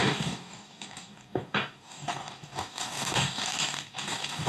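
Clear plastic bag crinkling and rustling as hands open it, with a few sharp clicks and a loud knock just after the start.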